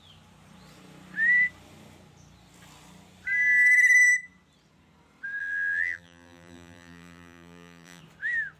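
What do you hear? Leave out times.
Black-naped oriole giving clear, fluty whistles.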